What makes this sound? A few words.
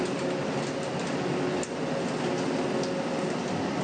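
rain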